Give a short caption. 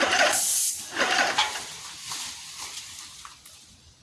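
Graco Magnum ProX19 airless paint sprayer's gun spraying paint onto a wall, hissing in bursts as the trigger is pulled and released.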